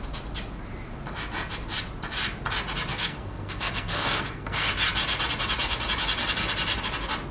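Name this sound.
chalk pastel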